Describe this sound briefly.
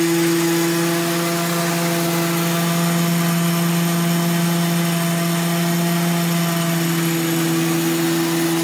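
Small petrol engine of a student-built fuel-economy car running at a steady, unchanging speed, with an even low-pitched note.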